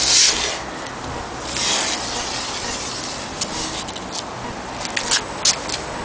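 Handling noise: two brief rustling rubs, then a few scattered light clicks.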